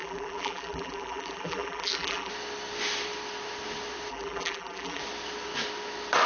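A steady faint hum, with a few short knocks and rustles as objects are handled. The loudest is a sharp knock a little before the end.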